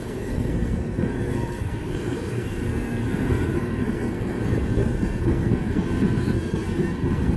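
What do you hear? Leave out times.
Coal gondolas of a freight train rolling steadily past, the steel wheels rumbling and clattering on the rails.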